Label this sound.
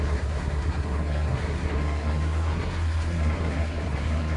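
diesel engine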